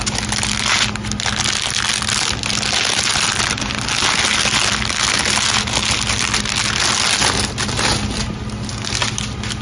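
Clear plastic packaging of a diamond painting kit crinkling in irregular bursts as its bags are handled, over a steady low hum.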